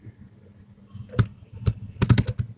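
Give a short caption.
Barn owlets in their nest: a scatter of sharp clicks and taps.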